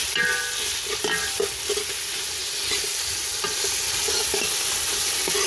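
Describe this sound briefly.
Metal ladle stirring lemongrass, galangal and chilies frying in oil in a large aluminium pot: a steady sizzle with irregular sharp clinks and scrapes of the ladle against the pot.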